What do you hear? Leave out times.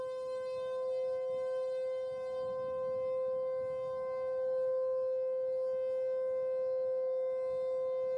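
ASC T-128 rotating electromechanical outdoor warning siren sounding its steady Alert signal.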